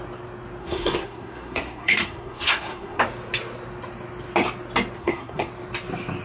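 Irregular light clicks and taps of metal chopsticks and a spoon against ceramic bowls while people eat, about a dozen in all, with a faint steady hum underneath.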